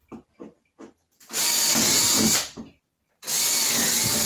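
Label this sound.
drill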